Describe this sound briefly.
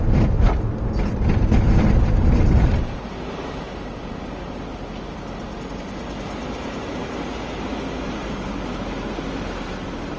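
Camper van driving.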